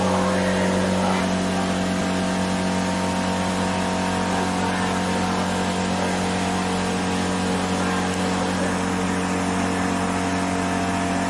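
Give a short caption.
A 20W fiber laser marking machine running while its laser engraves a logo onto a plastic ear tag: a steady buzzing hum with several steady tones.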